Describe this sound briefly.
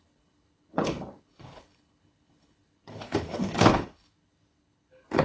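Hand tools handled on a wooden workbench, a tape measure and marker pen among them: a few short knocks and clatters.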